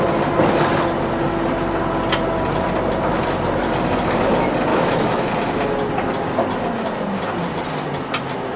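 Route bus driving, heard from inside at the front: the engine and road noise run steadily under a few faint whining tones. Two sharp clicks or rattles from the cabin come about two and a half seconds in and near the end.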